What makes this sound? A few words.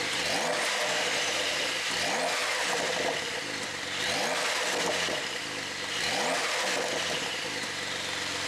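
car exhaust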